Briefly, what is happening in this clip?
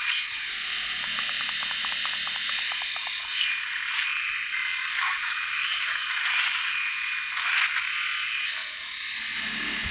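Philips S9000 rotary electric shaver running steadily as it is worked in small circles over week-old stubble on the neck, cutting the hairs.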